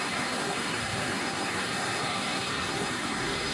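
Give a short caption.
LPKF ProtoMat S62 PCB milling machine starting its marking-drill stage.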